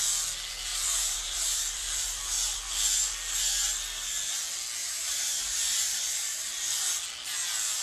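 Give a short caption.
Cordless angle grinder with a sanding disc running while it is pressed against a cedar carving and sands the wood. The motor's whine wavers up and down in pitch as the load changes, under a steady scraping hiss.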